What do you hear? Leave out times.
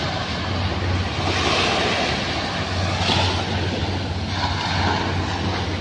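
Small waves washing onto a sandy beach, with wind rumbling on the microphone.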